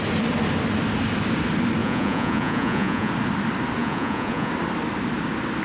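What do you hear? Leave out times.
Engine of a passing motor vehicle.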